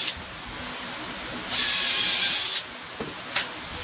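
Cordless drill with a countersink bit cutting into MDF in two short runs, the second about a second long, then a couple of light clicks.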